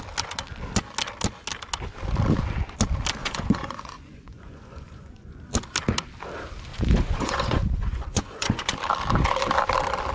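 Paintball markers firing: irregular sharp pops and cracks of shots and of balls hitting the inflatable bunkers, over fabric rustling against the microphone. It goes quieter for about a second and a half in the middle.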